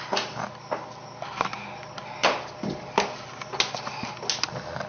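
Scattered light clicks and knocks at uneven intervals, the loudest about halfway through, over a faint steady low hum.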